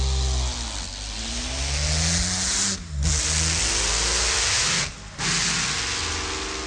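Auto Union Typ C's supercharged 6-litre V16 racing engine revving, its pitch rising and falling repeatedly, with two short breaks in the sound at about two and a half and five seconds in.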